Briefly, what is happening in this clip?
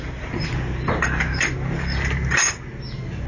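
Light metal clicks and clinks as a small child handles the parts and crank handle of a small stationary engine.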